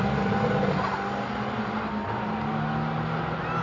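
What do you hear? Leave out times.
Turbocharged Honda Civic's engine revved up and down several times at the drag-strip start line.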